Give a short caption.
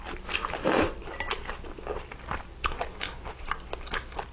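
Close-miked eating of spicy stir-fried glass noodles with beef brisket: steady wet chewing and biting with many small mouth clicks.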